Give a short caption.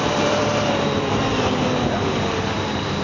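New Holland tractors running Vicon front-and-rear mower combinations through grass.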